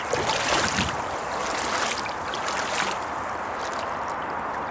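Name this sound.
rustling foliage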